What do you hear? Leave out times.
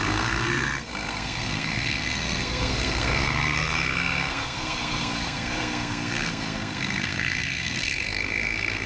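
KTM 450 SMR supermoto's single-cylinder four-stroke engine at race pace, its pitch rising repeatedly as it accelerates through the gears and dropping off under braking into corners.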